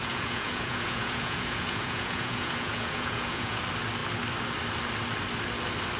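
Steady, even outdoor background hiss with a faint low hum underneath, unchanging throughout; no distinct event stands out.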